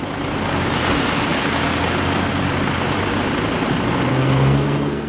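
A car engine running close by under a loud hiss that swells about half a second in. A low engine drone strengthens near the end, then the sound falls away quickly.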